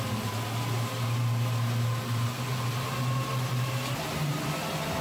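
Cruise boat engine running steadily under way, its hum stepping up a little in pitch about four seconds in, over the rush of water past the hull.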